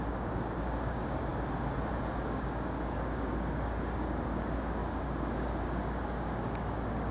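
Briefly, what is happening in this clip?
Class 56 diesel locomotive's Ruston-Paxman 16-cylinder engine running, a steady low drone.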